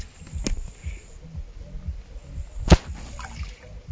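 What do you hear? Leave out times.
Irregular knocks and clatter on a wooden fishing pontoon while a landed carp is handled, with two brief splashy rushes of noise. One sharp knock.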